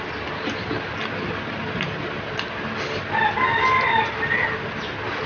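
A rooster crowing once, one long wavering call of about a second and a half starting a little past halfway, over small clicks of fingers mixing rice and pork fry on a banana leaf.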